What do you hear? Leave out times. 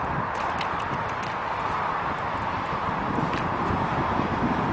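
Steady wind noise rumbling on the microphone, with a couple of faint knocks from a Welsh cob's hooves shifting on gravel as the horse stands at a horsebox ramp.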